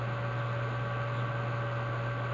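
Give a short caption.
Steady electrical hum with an even hiss underneath, unchanging throughout.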